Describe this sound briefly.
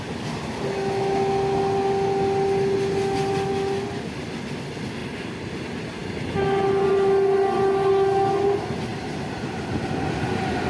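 Loaded open freight wagons rolling past with a steady rumble and the clatter of wheels over rail joints.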